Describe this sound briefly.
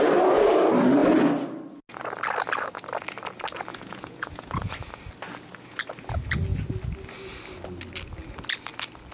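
Birds chirping.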